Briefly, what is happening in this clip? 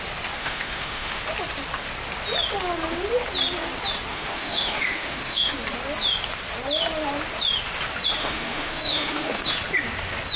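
Garden ambience: a steady high insect buzz throughout.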